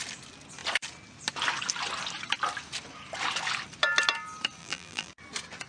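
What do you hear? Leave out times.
Water sloshing, trickling and dripping as leafy greens are swished by hand in a basin of water and lifted out.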